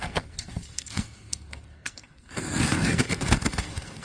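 Hands rummaging through a cardboard box of ceramic planters: a few sharp knocks and clicks, then from about halfway a longer stretch of rustling and scraping packing material.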